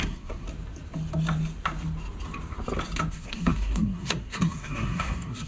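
Light clicks, taps and rubbing as a new rubber drive belt is worked by hand onto the metal pulleys inside a Jet 16-42 lathe headstock.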